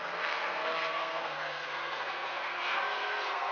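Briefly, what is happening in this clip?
Compact race cars' engines running around the oval on a cool-down lap after the finish.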